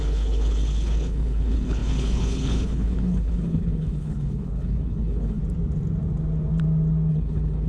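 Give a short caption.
Porsche 996 GT2's twin-turbo flat-six heard from the cabin at full throttle, its pitch rising as the car accelerates down a straight.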